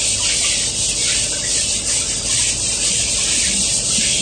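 Whiteboard duster wiping across a whiteboard in a faint run of repeated rubbing strokes.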